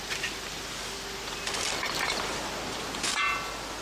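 Empty glass bottles knocking and clinking together in a carried wicker basket: a few light clinks about two seconds in, then one louder, ringing clink near the end.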